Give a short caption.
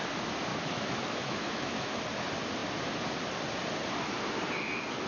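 Steady rush of a mountain stream running over rocks, an even noise with no breaks.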